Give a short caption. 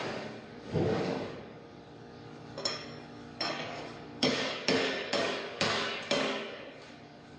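Half-inch plasma-cut steel plate clanging as it is flipped and laid down.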